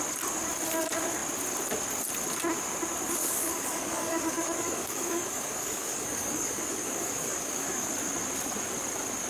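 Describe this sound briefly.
A steady, high-pitched insect drone.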